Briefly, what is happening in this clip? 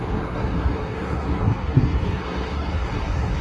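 Articulated city bus driving past.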